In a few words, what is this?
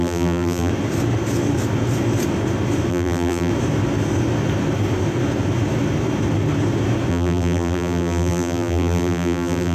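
paintbrush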